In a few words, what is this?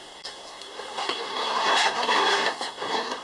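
rustling bag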